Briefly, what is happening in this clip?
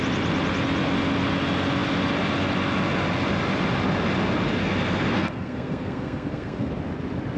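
Motorbike engine running at road speed, with wind rushing over the microphone.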